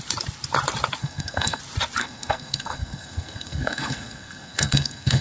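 Kindling and split firewood crackling and popping as a freshly lit wood fire catches in a smokehouse firebox, with a few louder snaps near the end before the sound cuts off abruptly.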